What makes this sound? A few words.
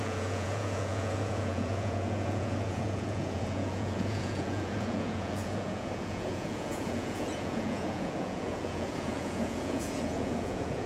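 diesel train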